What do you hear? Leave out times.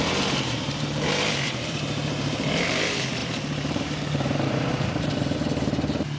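Small Suzuki quad's engine running under a child rider, its pitch and loudness rising and falling with the throttle.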